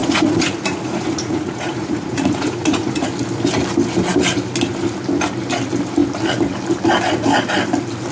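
Perforated metal spoon scraping and clinking against a kadai in irregular strokes, stirring masala that is frying in oil, with a light sizzle underneath.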